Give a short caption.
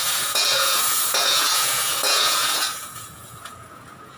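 Metal spatula scraping and clanking against a wok as cooked stir-fried broccoli and carrots are scooped out into a bowl, with some sizzling from the hot pan.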